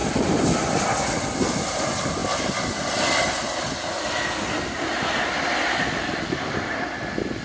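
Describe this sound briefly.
Boeing 757 jetliner touching down and rolling out on a wet runway, its jet engines roaring.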